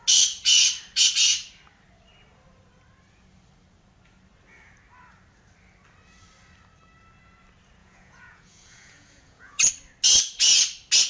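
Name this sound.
francolin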